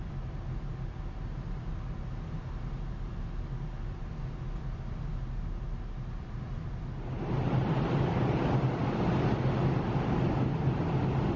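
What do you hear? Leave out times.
Steady low rumble of a large ferry's machinery on its open deck.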